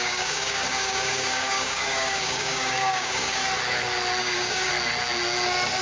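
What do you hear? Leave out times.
Angle grinder fitted with an Arbortech TurboPlane blade, running steadily as it shaves and scrapes rough-sawn timber. Its whine wavers slightly in pitch as the blade bites into the wood.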